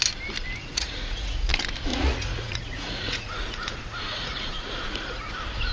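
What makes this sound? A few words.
birds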